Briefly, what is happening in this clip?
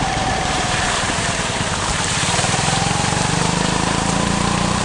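Riding a CFMoto NK400 motorcycle: steady wind and road noise on the rider's microphone over the engine running underneath.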